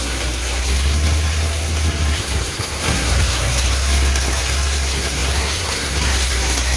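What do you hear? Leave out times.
Heavy rain pouring steadily onto a street, plants and roofs, with water running off the roof edge.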